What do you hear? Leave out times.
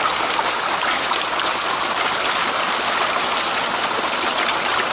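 A mass of farmed eels writhing and splashing in a shallow feeding pit around a lump of feed paste.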